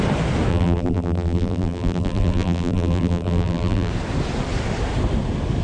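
Surf breaking and washing over a rocky shore, mixed with heavy wind buffeting the microphone: a steady, rough rush with no pauses.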